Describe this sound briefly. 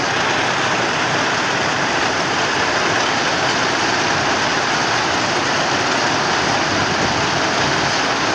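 Plasser ballast cleaning machine working along the track: its diesel engines, excavating chain and conveyors make a loud, steady din of machinery and rattling stone.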